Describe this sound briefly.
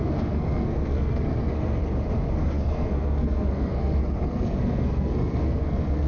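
Diesel freight locomotives passing close by: the engines' steady low drone over the rumble of steel wheels on rail, with a few sharp clicks from the wheels along the track.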